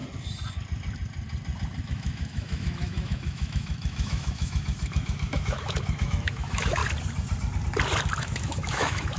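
An unseen engine running steadily with a fast, even low putter. Water splashes and sloshes several times in the second half.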